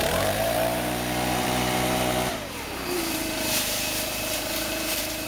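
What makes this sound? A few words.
leaf blower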